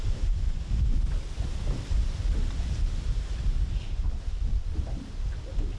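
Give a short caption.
Wind buffeting the microphone in low, uneven gusts.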